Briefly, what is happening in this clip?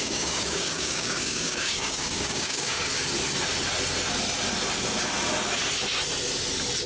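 Compressed-air blow gun on an air hose hissing as it blows dust and dirt out of a car.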